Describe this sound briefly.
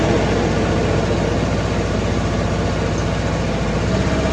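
Honda Click scooter's single-cylinder engine idling steadily.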